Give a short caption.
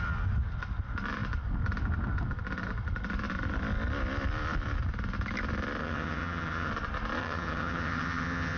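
Kawasaki KDX220 two-stroke dirt bike engine running under way on a trail, revving up and down over and over as the throttle opens and closes, with heavy wind rumble on the microphone.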